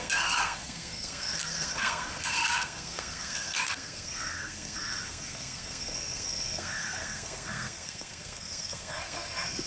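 A metal spatula scrapes and clicks against a large flat iron griddle over a wood fire, with the food frying on it. Several sharp scrapes come in the first four seconds. After that, crows caw in pairs of short calls.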